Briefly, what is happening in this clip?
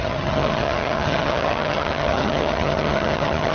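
River water rushing steadily over a small cascade into a rocky pool.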